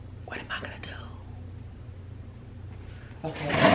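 A woman's breathy, whispered vocal sounds: a short sound falling in pitch about half a second in, then a loud breathy burst near the end, over a steady low room hum.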